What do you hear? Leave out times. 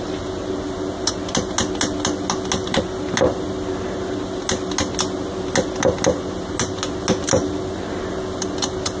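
Irregular sharp clicks and taps from a smartphone and a tempered glass screen protector being handled.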